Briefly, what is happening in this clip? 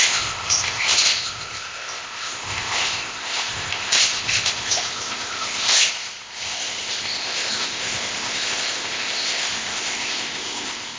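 Lego vertical-spinner combat robot running, its spinning weapon and drive motors whirring, with repeated sharp plastic clacks as the spinner strikes and scatters a Lego set on a concrete floor.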